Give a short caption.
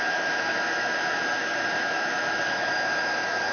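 Craft heat tool running steadily, blowing hot air to dry wet paint on a paper board: an even rush of air with a steady high whine.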